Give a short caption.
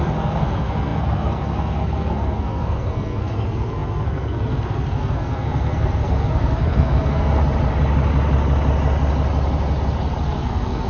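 Diesel engine of an International 8600 day cab tractor idling steadily, a low continuous rumble that grows and fades slightly in level.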